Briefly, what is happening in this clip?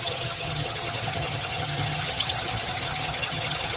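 Handheld power drill running steadily with a 1/4-inch glass bit grinding into 6 mm glass: a held whine with a slight waver over a strong high hiss, without a break.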